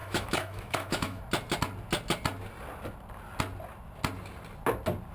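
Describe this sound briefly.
Paintball markers firing: rapid, irregular sharp pops, often several in quick succession with short gaps between volleys.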